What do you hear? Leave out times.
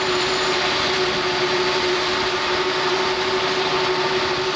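CSX diesel-electric locomotives running as the train rounds curves: a steady engine drone with one constant tone, and wheels on the rails. Faint high squeals come and go, typical of wheel flanges on the curves.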